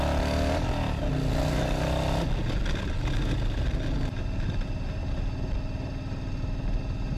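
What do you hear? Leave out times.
Cruiser motorcycle engine under way, ridden with the camera mounted on the bike.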